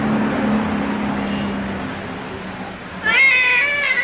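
Steady street traffic noise, then a newborn baby crying: two short cries about three seconds in, each rising and falling in pitch.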